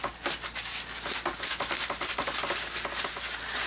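A paper towel dabbed and pressed onto wet watercolour paper to lift paint out of the sky wash: faint, irregular soft taps and crinkles.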